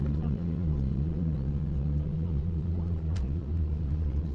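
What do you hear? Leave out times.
Steady, loud cabin noise of an Airbus A320 rolling along the runway after touchdown: engine hum and the rumble of the wheels and airframe on the concrete.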